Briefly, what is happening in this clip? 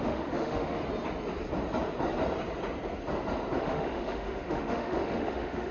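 New York City subway train running through an underground station: a steady rumble and clatter of wheels on rail.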